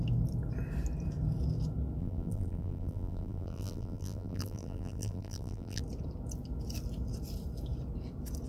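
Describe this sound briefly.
Close-up chewing and crunching of crispy fried food, with a steady low hum underneath.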